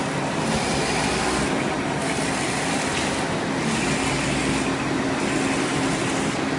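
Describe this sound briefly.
UV flatbed phone-case printer running.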